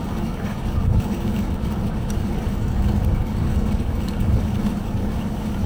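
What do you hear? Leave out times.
Riding noise from a bicycle moving along city streets: a steady low rumble that wavers in strength.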